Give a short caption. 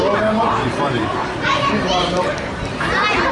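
Crowd chatter with many children's voices talking and calling out over one another.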